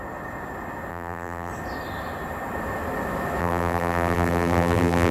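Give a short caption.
Electric multiple-unit train running on the rails.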